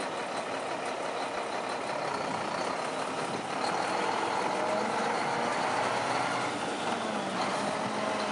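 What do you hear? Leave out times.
1995 Mack CH613 tandem-axle day cab's diesel engine running, its pitch rising and falling as the tractor moves.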